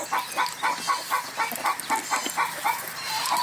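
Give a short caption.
A flock of hens clucking as they feed.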